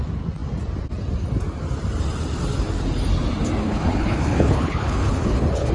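Outdoor street noise: road traffic with wind rumbling on the microphone, growing louder past the middle.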